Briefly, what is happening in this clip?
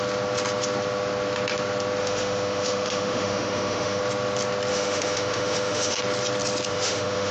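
Paper crinkling and creasing under fingers as a folded-paper origami skeleton hand is shaped.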